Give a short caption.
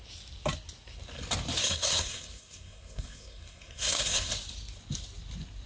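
Dry brushwood and twigs rustling and crackling as they are handled and pulled from a pile, in a few short faint bursts.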